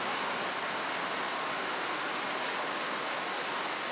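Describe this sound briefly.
Steady, loud rushing whine of aircraft turbine engines running on an airport ramp.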